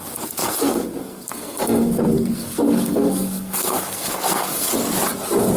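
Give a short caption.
A sheet-metal panel on a generator housing being worked loose and lifted out by hand: scattered metallic knocks and clanks.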